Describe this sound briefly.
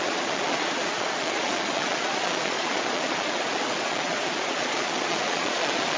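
Shallow, boulder-strewn mountain river rushing steadily over and between rocks.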